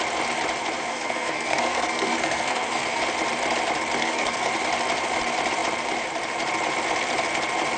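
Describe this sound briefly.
A Frister + Rossmann 1080 electric sewing machine running steadily at speed, sewing decorative stitches.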